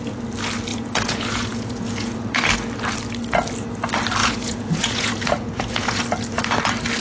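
Wet squishing and smacking of a hand rubbing seasoning into raw cubed beef stew meat in a plastic bowl, in irregular short squelches, over a faint steady hum.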